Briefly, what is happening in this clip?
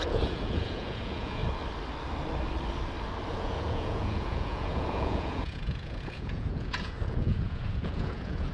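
Wind buffeting the microphone as a dense low rumble.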